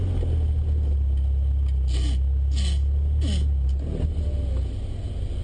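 Land Rover Discovery 1's 300Tdi four-cylinder turbodiesel heard from inside the cab, running loudly on the move, then easing off about three and a half seconds in. Three short scraping sounds come about one and a half, two and a half and three seconds in.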